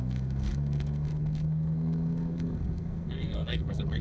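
Ford Focus ST's turbocharged four-cylinder engine heard from inside the cabin, running at low revs with a steady drone as the car creeps along under light throttle with a learner driving. The pitch rises a little about half a second in and then holds.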